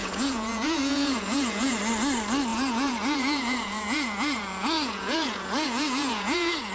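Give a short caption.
HPI WR8 rally RC car's nitro engine revving hard up and down in quick bursts, with the crunch and spatter of gravel under the tyres.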